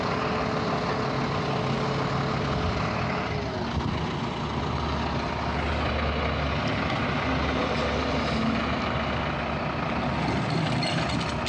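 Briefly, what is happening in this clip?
Truck diesel engine running at idle.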